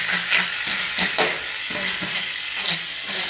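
Electric fish scaler running with a steady motor hum, its spinning head rasping the scales off a fish in short scraping strokes.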